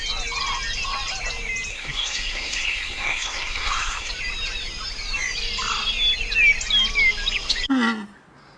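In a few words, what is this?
birds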